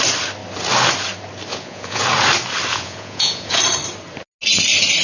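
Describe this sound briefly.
Kitchen knife slicing through a stack of spinach leaves on a stone countertop: irregular crisp cuts, the blade knocking on the stone at each stroke. Before the cutting there is soft rustling of the leaves.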